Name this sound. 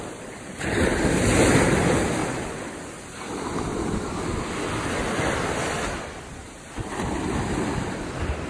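ocean waves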